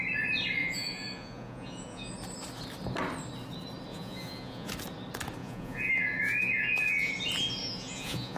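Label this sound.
bird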